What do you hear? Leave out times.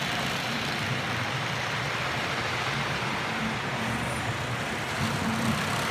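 HO-scale model train running on the layout.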